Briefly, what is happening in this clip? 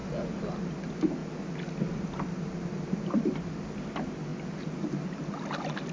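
Water lapping and small splashes against the side of a flats skiff as a hand holds a caught permit in the water to revive it and let it swim off, with low wind rumble on the microphone at times.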